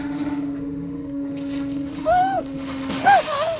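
Water splashing around a person thrashing in a lake, over a steady low hum. Two short shouted calls come near the end.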